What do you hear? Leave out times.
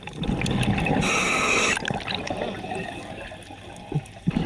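Scuba diver breathing through a regulator underwater.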